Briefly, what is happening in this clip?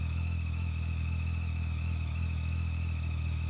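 Triumph Street Triple's 675 cc inline three-cylinder engine starting up.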